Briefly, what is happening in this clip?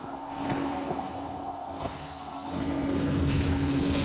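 Asphalt finisher (road paver) engine running with a steady hum, its loudness swelling and easing.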